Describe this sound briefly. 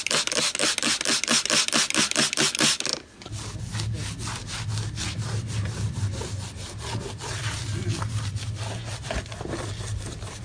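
Cloth wiping a motorcycle's chrome exhaust and spoked wheel by hand, a fast back-and-forth rubbing.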